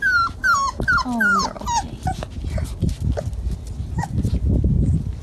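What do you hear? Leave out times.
Three-week-old Labrador Retriever puppies whining in quick runs of short, high-pitched, falling cries while they mouth and tug at a plush toy, with bouts of low rumbling noise.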